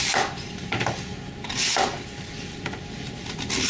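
A knife slicing through peeled raw yuca root and knocking on a plastic cutting board: three cuts about two seconds apart, each swelling to a knock as the blade meets the board, with a couple of light taps in between.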